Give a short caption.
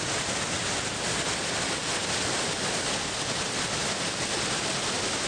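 Upper Düden Waterfall's water pouring over the rock ledges in a loud, steady rush.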